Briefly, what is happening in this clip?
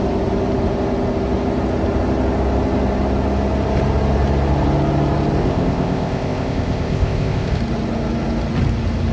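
Subaru Impreza 2.5RS's flat-four engine running under way, with road and tyre rumble underneath.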